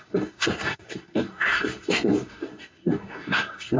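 A dog whimpering and yipping in short, irregular bursts.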